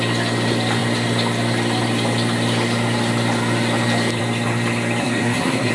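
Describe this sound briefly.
Self-contained ice machine running in its harvest cycle.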